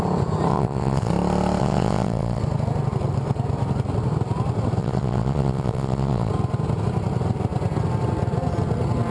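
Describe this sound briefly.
Racing kart engines idling, a steady drone.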